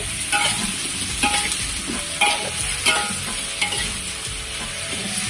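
Prawns and onions sizzling in oil in a hot metal wok while a metal spatula stirs them. The spatula scrapes and knocks against the wok about once a second, some strokes leaving a short metallic ring.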